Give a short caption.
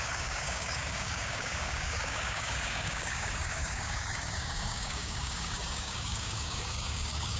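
Water running and trickling steadily into a backyard koi pond.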